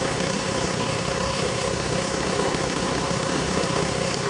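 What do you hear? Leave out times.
Pressure washer running steadily, its motor note held over a hiss of spray.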